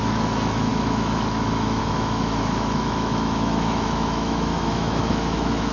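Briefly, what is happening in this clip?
Small motorboat's engine running steadily under way, with a constant hiss of wind and water.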